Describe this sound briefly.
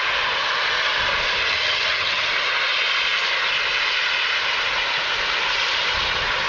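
Steam locomotive 34092 City of Wells, an unrebuilt Bulleid West Country Class pacific, working hard uphill with a train: a steady roar of exhaust.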